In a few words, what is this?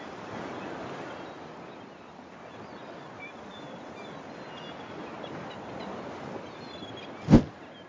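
ocean waves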